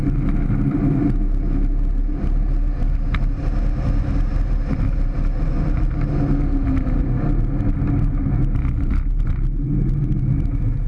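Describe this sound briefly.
Unpowered soapbox cart rolling fast on its small wheels down a rough asphalt lane: a loud, steady rumble with rattling from the chassis.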